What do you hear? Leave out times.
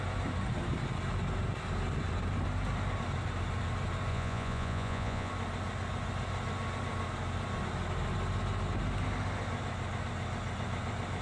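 Diesel engine of a 2011 Bandit 4000T tracked stump grinder running steadily at idle: a low engine hum with a thin steady whine above it.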